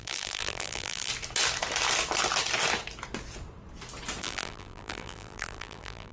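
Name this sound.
plastic wrapper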